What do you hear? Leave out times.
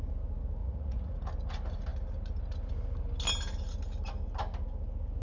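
Steel safety chains clinking and rattling as they are handled at a trailer's hitch coupler.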